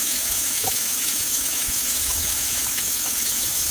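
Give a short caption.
Kitchen faucet running steadily, its stream splashing over carrots being rinsed and scrubbed by hand in the sink, with a few faint knocks.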